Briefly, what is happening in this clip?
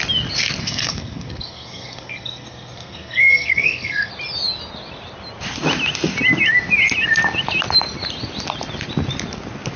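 Wood campfire crackling with scattered sharp pops and knocks as burning sticks are poked and shifted. A small bird twitters in quick bursts of chirps, several times over.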